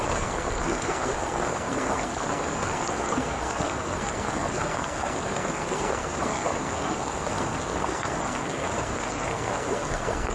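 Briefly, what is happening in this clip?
Steady rush of river water flowing past the wading angler.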